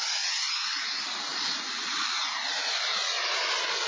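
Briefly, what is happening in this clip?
Jet engine of an F-16-style jet flying low passes overhead: a steady hissing whine with a faint high tone, its pitch sweeping up and down each time the jet comes and goes.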